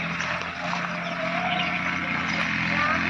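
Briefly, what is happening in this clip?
A steady low motor hum.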